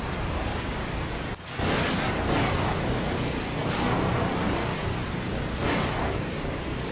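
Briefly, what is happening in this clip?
Stormy sea ambience.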